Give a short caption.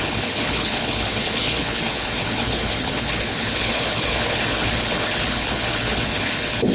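Raw bacon sizzling steadily on a hot Blackstone flat-top griddle as the slices are laid down.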